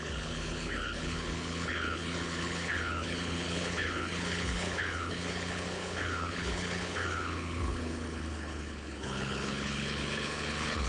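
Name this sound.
tractor turbo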